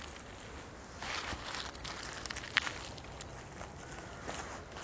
Wet zones, Pavia, Italy - Grounding on the dead leaves
few steps barefoot on oak dead leaves, acorns and brushes